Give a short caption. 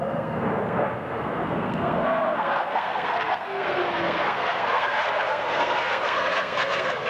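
McDonnell Douglas F-15 Eagle's twin jet engines running in afterburner through a demonstration, a continuous loud roar with a swishing rise and fall in tone as the jet turns.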